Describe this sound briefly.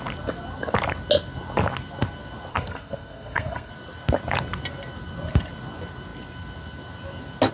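Close-miked gulping and swallowing while drinking from a glass.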